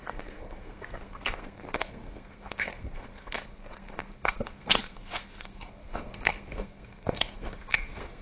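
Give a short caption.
A person chewing and biting chicken kosha, a thick Bengali chicken curry: a steady run of small wet clicks and crunches.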